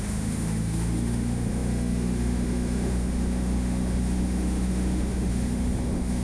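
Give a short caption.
Small outboard motor running steadily at low speed: an even, low engine hum with only slight shifts in pitch.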